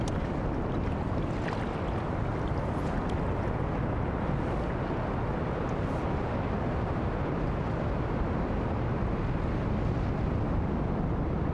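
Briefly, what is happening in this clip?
Steady wind rushing over the microphone, with choppy sea water slapping around a kayak.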